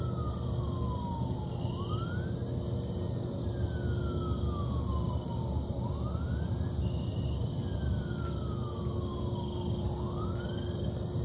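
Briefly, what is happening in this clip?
A siren wailing steadily.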